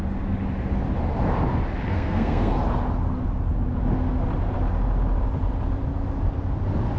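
A vehicle's engine humming steadily under a low rumble of road noise, heard from inside the vehicle as it drives along.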